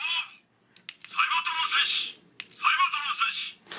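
The MP-44 Optimus Prime backpack's built-in sound unit plays short recorded Japanese voice lines of Convoy through a tiny, tinny speaker, three in a row. There are a couple of sharp clicks about a second in, which fit the backpack's button being pressed.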